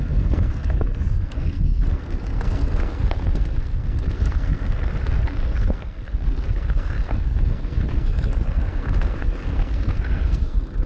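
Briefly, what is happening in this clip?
Wind buffeting a helmet or chest-mounted action-camera microphone during a fast mountain-bike ride, a steady rumbling rush with the noise of tyres on the trail and a few sharp knocks from the bike.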